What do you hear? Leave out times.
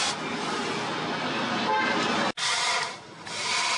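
Hot forged steel knife blade, made from a tractor disc plough, hissing as it is quenched in a water trough. It is dipped again and again, giving several separate bursts of sizzling hiss.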